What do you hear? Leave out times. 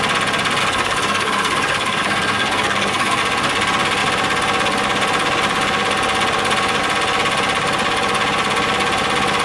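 Super 8 film projector running, a steady whir with a fast mechanical clatter from the film-advance mechanism.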